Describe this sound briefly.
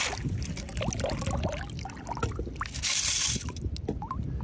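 Long-handled metal sand scoop digging in a shallow riverbed: water sloshes and pours out through its perforated basket in three surges, with wet pebbles rattling against the metal.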